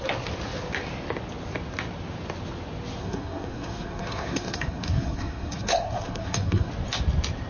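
Irregular small clicks and taps, a dozen or so, with a few soft low thumps near the middle: hands unscrewing and handling the small plastic battery door of a tachometer.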